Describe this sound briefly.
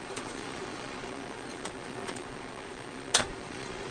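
Screwdriver clicking against the plastic fuse holder on the back of a Mastech HY3005F-3 bench power supply as it is pried at: a few small clicks.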